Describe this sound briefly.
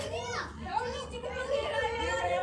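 Several children shouting and calling out excitedly, their voices overlapping, over a low steady hum.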